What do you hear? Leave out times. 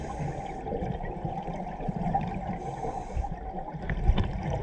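Scuba regulator breathing recorded underwater: a hiss on each inhale.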